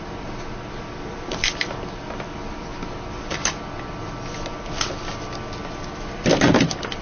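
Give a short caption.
Handling noise from the hand-held camera and the equipment on the worktop.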